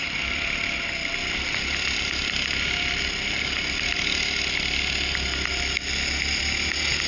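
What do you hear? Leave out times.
Ice go-kart engine running at speed, heard from on board as a steady low drone under a broad wash of wind noise, with scattered clicks and knocks throughout.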